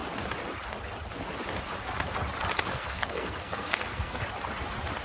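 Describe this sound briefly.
Water rushing and splashing along the hull of a small wooden lugsail yawl (a Stornoway 18) sailing fast downwind, with wind rumbling on the microphone.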